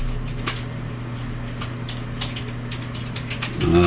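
Trading cards being thumbed off a stack one at a time, giving light, scattered clicks and rustles over a faint steady hum.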